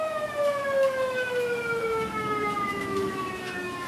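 A siren wailing, a single pitch with several overtones gliding slowly and steadily downward. It sounds a little like a tornado warning siren.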